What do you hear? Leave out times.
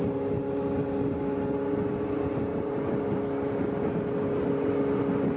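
Honda CB400Four air-cooled inline-four motorcycle engine with a short aftermarket exhaust, running steadily at highway cruising speed over road noise.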